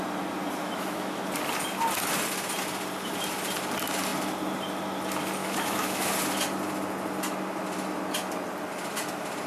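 Interior running sound of a Mitsubishi Fuso Aero Midi MK (KK-MK23HM) non-step route bus on the move: a steady diesel engine drone at an even pitch over road noise, with a few light clicks from the cabin.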